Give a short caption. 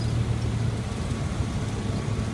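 Cessna 172R's four-cylinder Lycoming engine and propeller droning steadily, heard inside the cabin on final approach and landing roll.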